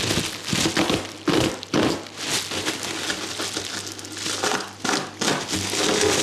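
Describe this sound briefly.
Bubble wrap and plastic sheeting crinkling and rustling as they are handled and pulled open by hand, with many small crackles.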